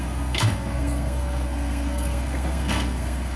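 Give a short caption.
Diesel engine of a Caterpillar tracked excavator running steadily while digging and spreading mud.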